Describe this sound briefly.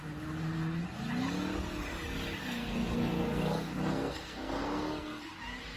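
Dodge Charger doing donuts on wet pavement.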